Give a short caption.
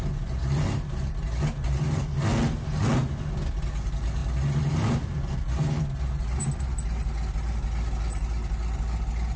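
Ford Pinto engine running just after a cold start, after sitting about four months, with a steady low drone and several short uneven surges in speed.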